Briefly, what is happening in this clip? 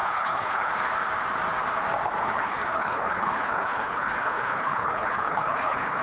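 Steady rushing road and traffic noise heard while riding a bicycle across a bridge path, with a faint tone that drifts slowly in pitch.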